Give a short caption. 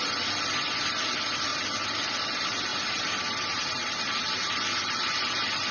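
Steady machinery noise from an automated chemical-barrel cleaning line: a continuous hiss with a couple of steady humming tones running through it.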